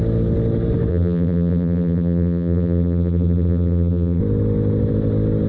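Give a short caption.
Honda CRF1000L Africa Twin's parallel-twin engine running hard in sixth gear at around 190 km/h, a steady drone.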